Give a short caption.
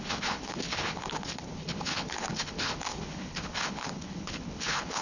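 Hands crumbling dry, gritty earth. Irregular soft crunches and grainy rustling come as a compacted lump breaks apart and loose grains pour through the fingers, with one sharper crackle late on.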